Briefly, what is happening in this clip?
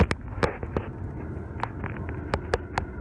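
Car running, heard from inside its cabin: a steady low rumble throughout.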